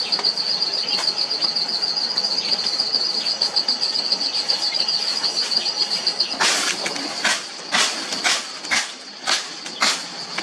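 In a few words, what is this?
stick sweeping leaves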